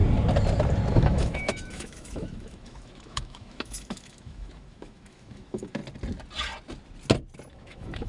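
Ford SUV's engine running with road rumble, going quiet about one and a half seconds in as the vehicle stops and is switched off. Then keys jangle with scattered light clicks, and a sharp click near the end as the driver's door latch opens.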